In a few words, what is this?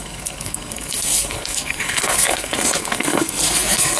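plastic sheet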